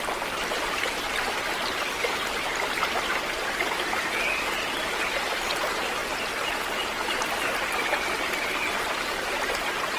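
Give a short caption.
Steady rushing water like a stream, with a few faint short high chirps and an occasional click.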